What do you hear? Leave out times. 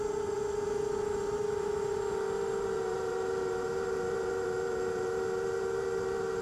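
Quadcopter's electric motors and propellers whining steadily in flight, heard close up from its onboard camera as several close, steady tones.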